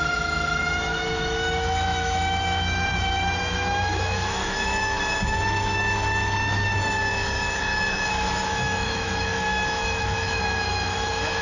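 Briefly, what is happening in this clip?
Glass-bottom tour boat's motor running as the boat cruises: a steady whine that climbs slowly in pitch and eases back, over a low hum.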